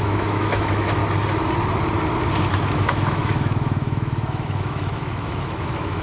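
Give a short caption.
Komatsu hydraulic excavator's diesel engine running steadily, working harder in two stretches as the hydraulics load it.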